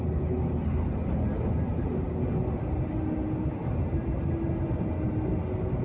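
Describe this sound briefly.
Steady road and engine rumble heard from inside a moving vehicle's cabin at highway speed.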